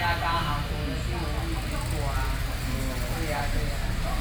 Beitou - In the barber shop
In the barber shop, Female hairdresser dialogue between customers, Barber's family from time to time, Binaural recordings, Zoom H6+ Soundman OKM II
Taipei City, Taiwan